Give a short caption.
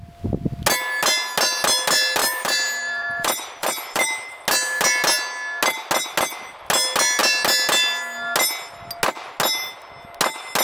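Rapid strings of 9mm Glock pistol shots, with steel targets ringing out after hits.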